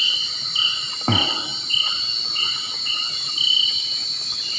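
Crickets and other night insects chirping: short, even chirps about twice a second over a steady high-pitched drone. There is one soft bump about a second in.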